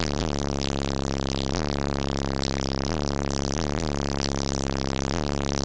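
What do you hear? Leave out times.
Two 15-inch AA Chaos subwoofers playing bass very loud inside a car cabin, heard as a steady, distorted low drone with a regular beat running through it.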